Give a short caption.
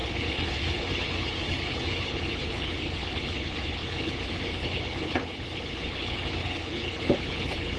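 Garlic being minced with a chef's knife on a wooden cutting board: light knife taps over a steady hum.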